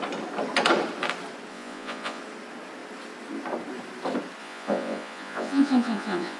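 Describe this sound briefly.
Scattered knocks, clatters and scrapes as a steel bar clamp and wooden cleats are handled against a fiberglass bulkhead.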